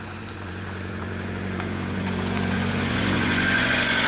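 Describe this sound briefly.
Volkswagen van engine running.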